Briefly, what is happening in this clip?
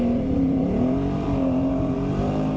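Can-Am Outlander 700 ATV's single-cylinder engine running under load through deep mud ruts.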